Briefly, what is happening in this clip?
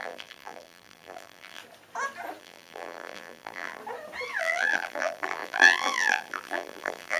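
Leonberger puppies eating minced tripe from a steel bowl: quick wet chewing and smacking clicks throughout.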